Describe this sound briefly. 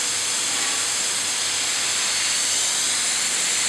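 Steam hissing out of a Victorian 25 hp mill steam engine as it is started up and a handwheel valve is turned.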